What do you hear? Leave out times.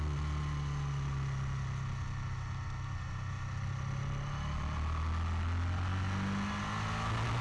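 Motorcycle engine running hard under throttle, heard from on board the bike.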